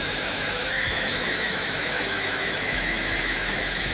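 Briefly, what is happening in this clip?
Handheld hair dryer running steadily, a constant hiss of blown air as it dries wet hair.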